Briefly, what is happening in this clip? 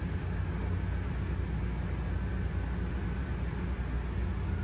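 Kinki Sharyo SLRV light-rail car running along the track, heard from inside the passenger cabin: a steady, deep rumble of motors and wheels.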